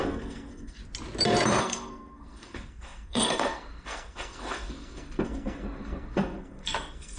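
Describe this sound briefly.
Cast-iron cooling-fan flywheel being worked off the crankshaft by hand: metal clanks and clinks that ring briefly.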